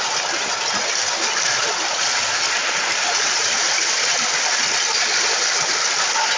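Steady rush of a small rocky waterfall in a stream, an even hiss of falling water that holds at one level.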